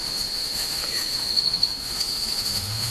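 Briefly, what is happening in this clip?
An insect trilling steadily at one high pitch, with scattered faint clicks and rustles over it.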